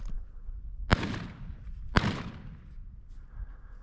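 Two shotgun shots about a second apart, each with a fading echo trailing off behind it.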